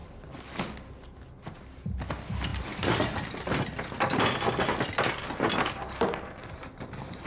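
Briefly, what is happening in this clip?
A fabric tool bag being unzipped and searched.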